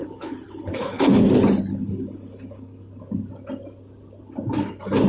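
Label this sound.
excavator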